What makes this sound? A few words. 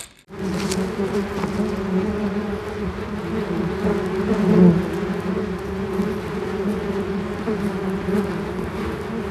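wasps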